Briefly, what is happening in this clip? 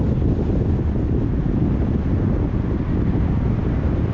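Car driving at road speed: a steady low rumble of tyre, road and wind noise.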